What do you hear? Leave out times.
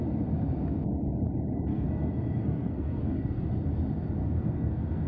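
Boeing 737-200's Pratt & Whitney JT8D turbofan engines running at taxi power as the jet rolls along the taxiway: a loud, steady low rumble with a thin high whine running through it.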